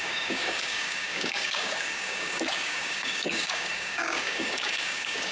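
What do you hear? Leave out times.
Rowboat oars dipping into calm river water: irregular light splashes and drips, with a faint steady hum underneath.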